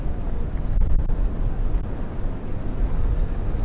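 Steady city street noise: an unbroken traffic rumble with the hum of people on the pavement.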